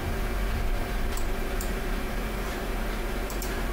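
Computer mouse clicks: two single clicks a bit under half a second apart, then a quick double click near the end, over a faint steady low hum.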